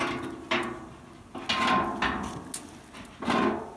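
Steel rods scraping metal on metal as they are slid through the holes in the wall of a steel drum smoker, in several separate strokes, some with a faint ring, and one sharp click.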